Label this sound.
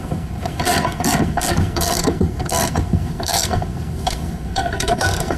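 ratchet wrench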